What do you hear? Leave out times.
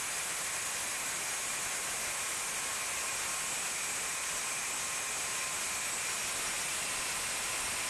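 Homemade bandsaw mill running, its band blade turning on car-tyre wheels and sawing lengthwise through a wooden slab.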